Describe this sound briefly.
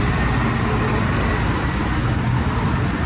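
City street traffic.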